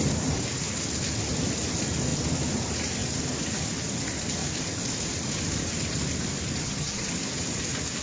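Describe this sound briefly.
Steady rain falling through a thunderstorm.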